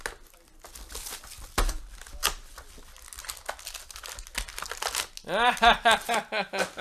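Plastic wrapping crinkling and tearing as a sealed trading card box is unwrapped and opened, with sharp crackles throughout. A man's voice sounds briefly, a little over four and a half seconds in.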